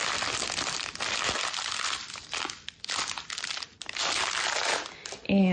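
Clear plastic packaging crinkling as it is handled, in irregular bursts that stop and start over several seconds.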